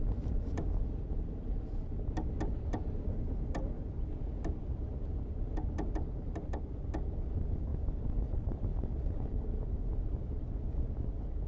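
Low rumble of wind buffeting the microphone aboard a sailing ship under way, with scattered sharp clicks and ticks.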